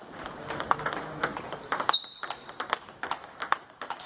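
Table tennis balls being played on several tables at once: a dense, irregular patter of sharp clicks from bats and table bounces. A short high squeak comes about two seconds in.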